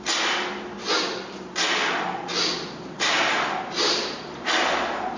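Hard, rhythmic breathing of a man doing one-arm kettlebell swings: a forceful hissing breath in or out about every three-quarters of a second, in time with each swing.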